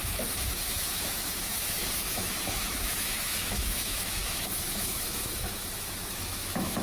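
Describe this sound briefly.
Sliced okra and dried anchovies sizzling in a frying pan with a little water just added, while a wooden spatula stirs them, scraping the pan.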